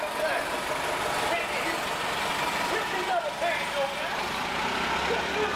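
Diesel engine of a New Flyer D60HF articulated city bus running as the bus moves off and pulls away, under steady street noise. A voice is talking over it.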